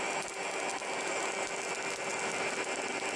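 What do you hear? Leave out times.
Hand hammer striking a red-hot steel hoe blank on an anvil in quick repeated blows, over the steady whine of the forge's air blower.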